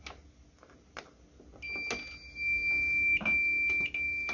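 Fluke 115 multimeter's continuity beeper sounding one steady high-pitched tone from about two seconds in, with the probes across a capacitor that has failed as a dead short. A few faint probe clicks come before it.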